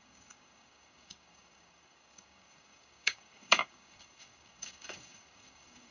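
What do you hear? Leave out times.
Small scissors snipping notches into a thin chipboard strip.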